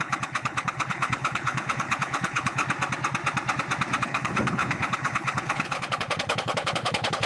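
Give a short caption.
English Iron Works 5x6 steam engine running under load with a fast, even beat, belt-driving a McCormick-Deering 10-inch Type D feed grinder as it grinds corn into coarse meal.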